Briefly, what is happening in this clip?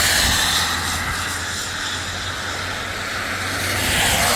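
Cars passing one after another: four swells of tyre and engine noise that rise and fade, over a low steady engine hum.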